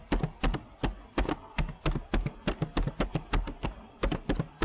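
Computer keyboard typing: a steady run of sharp keystrokes, about five a second, each with a low thud of the key bottoming out, stopping near the end.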